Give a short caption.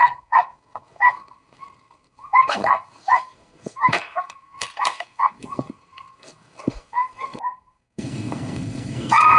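Drever hound baying: a run of short barks.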